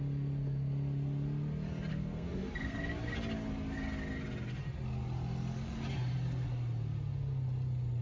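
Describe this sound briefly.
A Subaru approaching and passing on a snowy road, its engine getting louder and rising in pitch.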